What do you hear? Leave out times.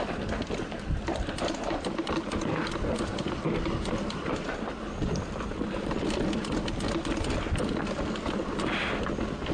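Inside a car driven fast on a rally stage: dense, irregular clattering and knocking from the car and the road surface over its steady running noise.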